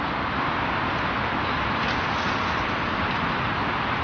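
Steady outdoor background noise: an even rush at a constant level, with no distinct calls or knocks standing out.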